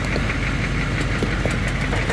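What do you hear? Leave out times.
Diesel 4x4 engine running slowly as the vehicle crawls down a rocky track.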